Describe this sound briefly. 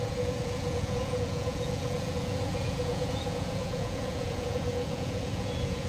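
Truck-mounted sewer jet rodding machine running steadily, its engine and pump making a low rumble with a steady whine over it.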